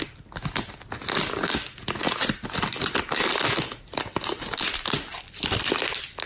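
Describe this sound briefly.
Thin plastic wrapper crinkling and tearing as it is peeled by hand off a ball of soft modeling clay.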